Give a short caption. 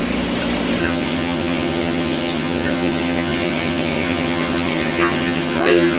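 Steady hiss with a low hum of room noise.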